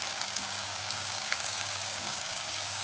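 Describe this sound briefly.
Batter-coated potato strips deep-frying in hot oil in an iron kadai on a medium flame, the first fry: a steady sizzling hiss.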